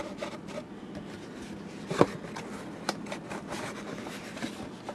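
Cardboard box and bubble wrap being handled as the box is closed: faint rustling with a few sharp taps, the loudest about two seconds in.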